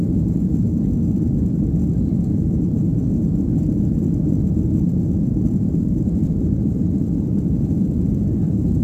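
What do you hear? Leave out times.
Steady engine and airflow noise inside the cabin of a Ryanair Boeing 737-800 during its takeoff climb: a deep, even rumble that holds the same level throughout.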